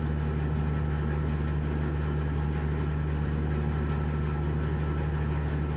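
Band saw running with a steady hum as a wooden piece is fed through its blade.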